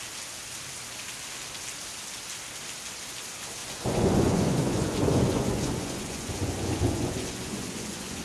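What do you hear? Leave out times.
Steady rain.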